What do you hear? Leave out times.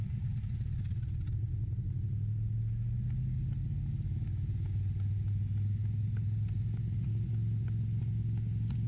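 A 4WD's engine running steadily at low speed on a gravel track, with tyres crunching over gravel and stones and occasional sharp clicks.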